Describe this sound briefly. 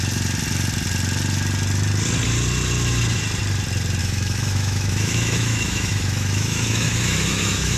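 Small 60 cc four-stroke outboard engine (144F, 4 hp) running with its propeller spinning in the air.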